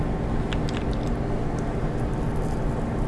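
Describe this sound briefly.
Cooked crab shell being broken apart by hand to get at the meat.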